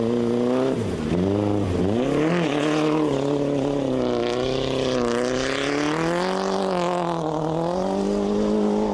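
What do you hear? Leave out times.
Rally car engines revving hard as the cars pass on gravel, the pitch climbing and dropping again and again with each gear change.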